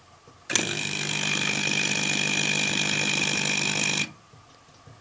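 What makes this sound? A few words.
water pump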